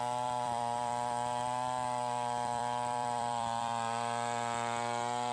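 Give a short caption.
Two-stroke Stihl chainsaw running at high revs as it rips a coconut trunk lengthwise into lumber. Its note wavers early on.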